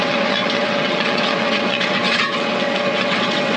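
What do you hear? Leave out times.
Old White disc harrow's steel discs grinding and scraping through rocky plowed soil: a very loud, steady metallic racket with a steady ringing tone running through it.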